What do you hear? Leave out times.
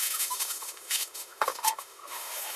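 Rustling and clinking of pots and utensils at the stove.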